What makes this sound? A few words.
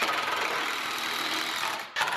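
impact driver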